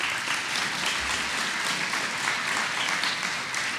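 Audience applauding: many hands clapping in a dense, steady patter that eases off near the end.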